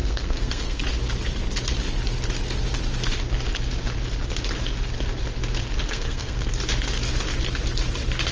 Green Ln, Malton, UK - falling sycamore leaves ...
falling sycamore leaves ... parabolic ... very cold and still morning ... the dessicated leaves falling in almost a torrent ... bird calls ... pheasant ... great tit ... blue tit ... blackbird ... chaffinch ... crow ... background noise ...
Yorkshire and the Humber, England, United Kingdom, 19 November 2019, ~10:00